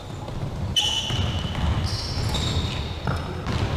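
Badminton rally in a large echoing gymnasium: a sharp racket strike on the shuttlecock about a second in, the loudest sound, and a lighter hit a little after three seconds. Between the hits, shoes squeak and footsteps thud on the hardwood floor.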